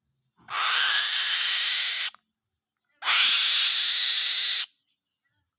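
Young eagle giving two long, harsh screeches, each about a second and a half with a short gap between: a young raptor's begging call while being fed.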